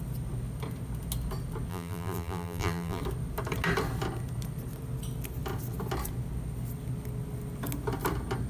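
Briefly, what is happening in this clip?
Plastic 6-pin power connectors on a power supply's cables being pushed into the sockets of an Antminer A3 crypto miner's hashboards: scattered small clicks as they latch, with the rustle and knock of the bundled cables being handled.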